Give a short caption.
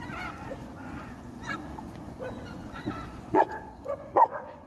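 Animal calls.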